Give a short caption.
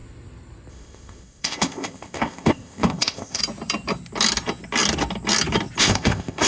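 Ratchet wrench clicking in quick strokes, tightening a bolt through a steel bumper mounting bracket into the RV frame.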